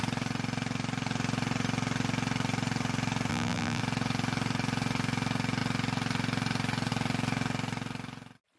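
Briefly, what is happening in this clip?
Small petrol-engine water pump running steadily at one speed, pumping water out through a plastic discharge pipe.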